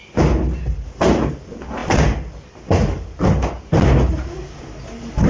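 Repeated dull thumps, roughly one a second and slightly irregular, each ringing briefly in the room: sofa cushions being pushed, dropped and patted into place as their covers go on.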